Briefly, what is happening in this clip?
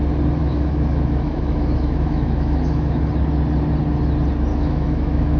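Steady low hum of a standing JR Kyushu 817 series electric train.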